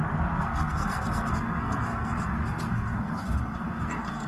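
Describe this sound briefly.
Light clicks and scrapes of small metal parts being handled: the vanes in a variable-vane turbocharger's nozzle ring.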